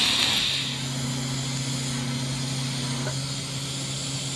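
TIG welding arc on steel hissing, louder for about the first second, then settling to a steadier, quieter hiss over a low steady hum.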